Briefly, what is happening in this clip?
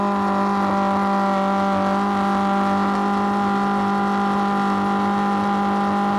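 Drag-racing motorcycle engines held at a steady high rev on the starting line.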